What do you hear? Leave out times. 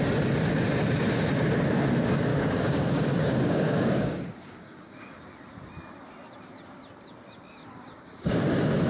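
Hot-air balloon's propane burner firing in a series of blasts, each a steady roar that cuts in and cuts off abruptly.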